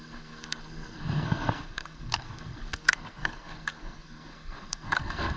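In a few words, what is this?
handling noise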